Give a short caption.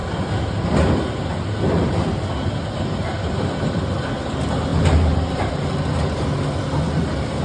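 Box-recycling machinery running: a cardboard shredder and a paper dunnage-bag form, fill and seal machine, a loud steady industrial rumble with scattered clacks and knocks.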